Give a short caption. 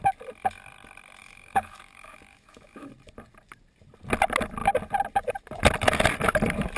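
Water rushing and gurgling against an underwater camera housing as a spearfisher swims over the seabed, with scattered clicks and knocks.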